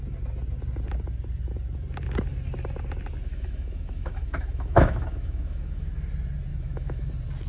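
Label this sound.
truck engine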